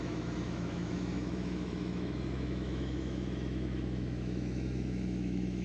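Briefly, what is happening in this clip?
Heavy diesel engine of logging equipment running steadily under work.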